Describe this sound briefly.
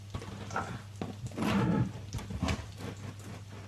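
A bread knife sawing through the crackly crust of a giraffe (tiger) loaf.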